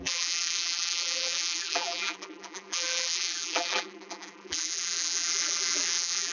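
Hissing scrubbing noise on a stainless steel wire-mesh grill grate, in three stretches of one to two seconds that start and stop abruptly, with a faint steady hum between them.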